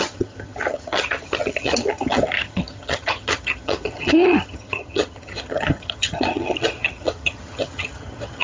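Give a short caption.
Close-miked eating of young radish (yeolmu) kimchi noodles: several long, loud slurps of the noodles, with crunchy chewing of the crisp radish kimchi in between.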